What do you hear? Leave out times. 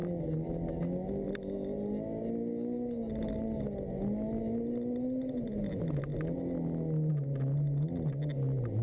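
Honda Civic's B16B 1.6-litre four-cylinder VTEC engine heard from inside the cabin, revving up and down repeatedly under hard driving through gear changes.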